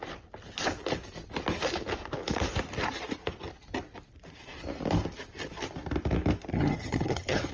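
Cardboard and plastic packaging of a Pokémon TCG Shining Fates collector box being opened and handled: tearing and crinkling, with irregular clicks and knocks, the loudest a little after halfway and near the end.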